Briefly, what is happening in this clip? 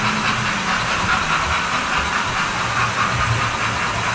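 Model GWR steam locomotives and coaches running around a layout: a steady motor hum with a fast clatter of wheels on the track, swelling louder several times as trains pass close by.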